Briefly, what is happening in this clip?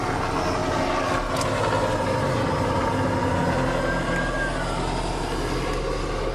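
Emergency vehicle siren, its pitch rising and falling, over the steady road noise of the car it is heard from.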